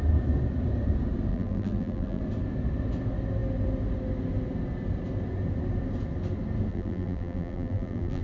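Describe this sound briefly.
Light rail tram running, heard from inside the car: a steady low rumble with a faint high whine and a few faint clicks.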